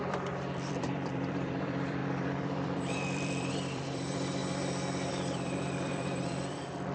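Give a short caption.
Fishing boat's engine running with a steady, unchanging drone.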